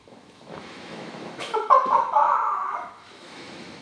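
A woman's pained whimpering moan, about a second long, starting about two seconds in, drawn out by firm hand pressure into tense back muscles.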